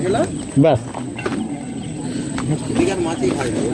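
Background murmur of several people talking, with one brief loud vocal call or exclamation about a second in.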